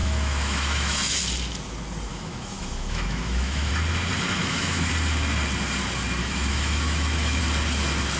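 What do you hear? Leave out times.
Volvo L70F wheel loader's diesel engine running as it works, its note rising and falling with the load and revs.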